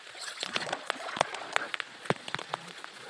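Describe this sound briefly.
Steady rain falling on the water, a dense, irregular patter of separate sharp drop hits.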